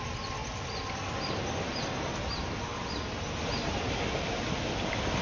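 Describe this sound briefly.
Steady rushing of a swollen, fast-flowing river in flood, growing gradually louder.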